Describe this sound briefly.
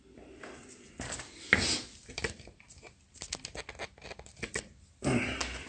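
Rustling, scuffing and light knocks of trail running shoes being handled and pulled onto the feet.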